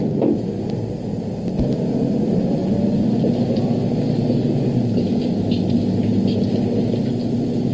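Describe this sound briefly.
A steady low mechanical hum, like a motor running, holding one low tone.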